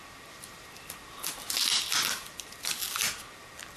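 Short bursts of sharp clicks and crackles as fiberglass strapping tape is cut with an X-Acto knife and handled on a wooden tabletop, in two clusters a second or so apart after a quiet start.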